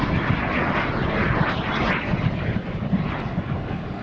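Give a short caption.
Twin Kingtech K210 gas turbines of a giant-scale RC F-14 Tomcat jet running at flight power as it flies around overhead.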